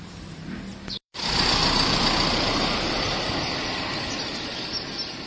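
Outdoor ambience: a few faint bird chirps over a low steady hum, then, after a brief dropout about a second in, a louder even rushing noise that slowly fades over the next few seconds.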